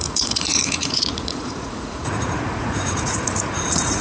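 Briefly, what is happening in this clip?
Sugar poured into cream in a stainless steel bowl.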